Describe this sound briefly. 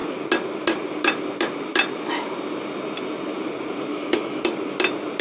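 Ball-pein hammer striking a small piece of hot steel held in tongs on an old sledgehammer head used as an anvil.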